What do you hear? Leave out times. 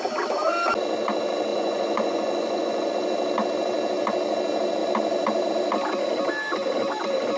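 FDM 3D printer at work: its stepper motors whine in steady tones that jump from one pitch to another as the print head changes speed and direction, with light clicks and ticks throughout.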